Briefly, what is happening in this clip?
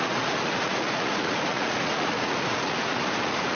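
Waterfall and whitewater rapids rushing steadily, with no single splash or animal call standing out.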